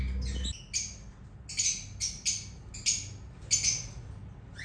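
Lovebirds calling: a rapid series of short, shrill, high-pitched squawks and chirps. A low steady hum underneath cuts off suddenly about a second in.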